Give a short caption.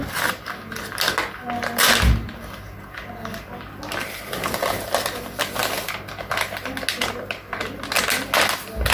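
A paper bag being handled and opened, its paper crinkling and crackling in uneven bursts, with a few sharp knocks in between.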